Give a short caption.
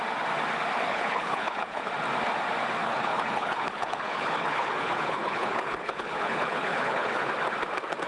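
Miniature steam locomotive 5806 running along the track, heard from the train behind it as a steady rush of exhaust and wheels on the rails.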